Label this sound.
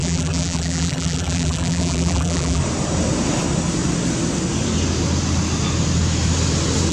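engine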